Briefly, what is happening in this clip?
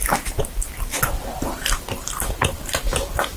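Close-miked eating of cinnamon rolls: biting and chewing, with many small crunches and crisp clicks at irregular intervals.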